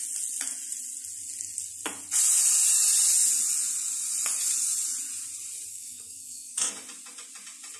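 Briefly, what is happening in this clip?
Hot oil tempering (tadka) with urad dal, chilli and curry leaves sizzling, in three loud bursts that each start suddenly and die down slowly.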